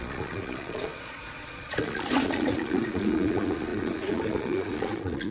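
Bathroom tap running into a sink while water is splashed onto the face to rinse it after a shave, with a few sharp splashes; the running water stops near the end.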